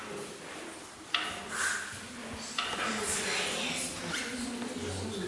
Orthodox Assumption Monastery of the Caves, Bakhchsysaray, Crimea, Ukraine - Into the valley, into the chapel
The Assumption Monastery of the Caves is carved into a cliff. The date of it's foundation is disputed, although local monks assert that it originated as early as the 8th century but was abandoned when Byzantium lost its hold on the region. The current monastic establishment dates back to the 15th century.
In 1921 the monastery was closed by the Soviet government. After the dissolution of the Soviet Union and Ukrainian independence the monastery was reopened to the public in 1993. The self-empowered garde of Kosaks protects the site with whips and sabre against wrong behaving people and the local Tatars, whom they consider as a threat.
From the steps up into the entrance-hall-chapel, with a zoom recorder I catch the clouds of shouting swallows, monks and their herds of goats, sheep and cows in the valley, a huge modern drill carving deeper into the mountains on the other side and behind me tourists and helpers of the monastry pass.
16 July 2015